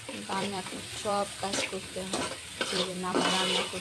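Steel spatula stirring and scraping a spice masala around an aluminium kadai, giving repeated short pitched scrapes and clicks against the metal, over the steady sizzle of the masala frying in oil.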